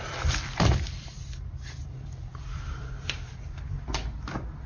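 A few scattered knocks and scuffs from someone moving about among debris, the loudest about half a second in, over a low rumble.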